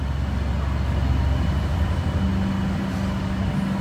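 Steady low mechanical rumble, with a steady hum joining a little over two seconds in.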